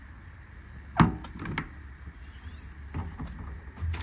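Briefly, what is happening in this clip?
Steel compartment doors of an IMT Dominator service truck body being unlatched and swung: paddle latches clack and the doors knock.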